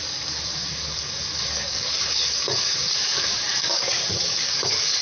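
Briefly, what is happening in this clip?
Onions and green chillies sizzling in hot oil in a pan while a spoon stirs them.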